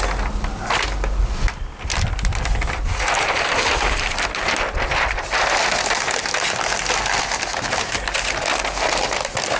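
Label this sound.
paper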